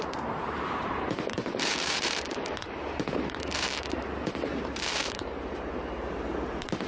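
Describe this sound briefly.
A CGFP-503 multi-shot consumer fireworks battery firing in sequence.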